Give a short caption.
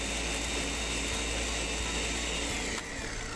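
Countertop blender running at full speed, churning a thick mix of candy canes, gingerbread, fruitcake, turkey, cider and eggnog.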